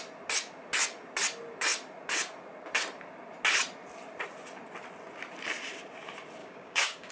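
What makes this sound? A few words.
knife cutting paper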